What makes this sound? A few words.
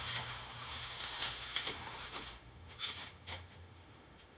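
packaging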